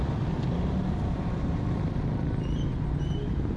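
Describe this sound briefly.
Road traffic on a rain-wet street.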